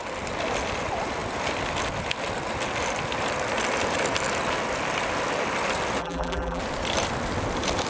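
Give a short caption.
Steady rush of wind over the microphone, mixed with bicycle tyres rolling on asphalt, while cycling along at speed.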